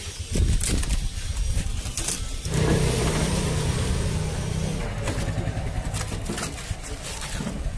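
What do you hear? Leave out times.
Auto-rickshaw engine idling with a steady low pulse, with several sharp knocks and clanks as an old moped is handled on its rear seat.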